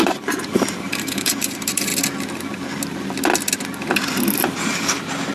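Small metal parts clicking and clinking as bolts are removed and fitted by hand at the laser engraver's aluminium frame corner, to mount the front Y limit switch. Two sharper clicks stand out, about a third of half a second in and about three seconds in.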